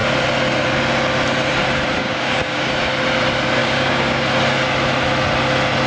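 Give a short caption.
Diesel engine of a Plasser & Theurer APT 1500 RA rail welding machine running steadily as the machine rolls slowly along the track, a constant drone with a steady hum under it.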